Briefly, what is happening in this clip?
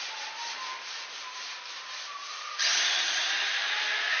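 Rough rubbing and scraping on capacitor cans as they are handled and worked on by hand, in two spells.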